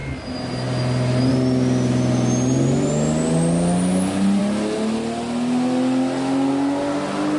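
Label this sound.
car engine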